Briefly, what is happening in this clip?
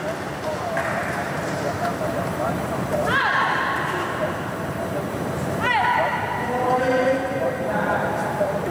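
Indistinct voices talking in a large indoor sports hall, with a few sharp knocks or thuds.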